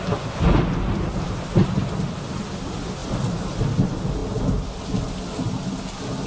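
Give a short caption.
Thunderstorm.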